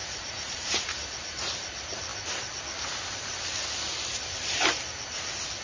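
Insects chirping steadily in the background, with a few short rustles and snaps of ferns and weeds being torn up and cut, twice about half a second in and loudest about four and a half seconds in.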